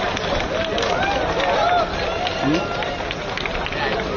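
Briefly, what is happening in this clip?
A crowd of voices shouting and cheering over chatter, with scattered hand claps.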